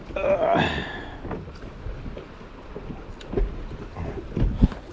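A few dull knocks and bumps on a bass fishing boat over a low rumble, with a brief voice-like sound about half a second in.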